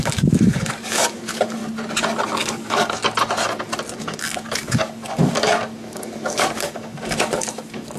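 White foam packing sheet being peeled and pulled off a fiberglass RC helicopter canopy: irregular rustling and crinkling of the wrap against the shell, with no steady rhythm.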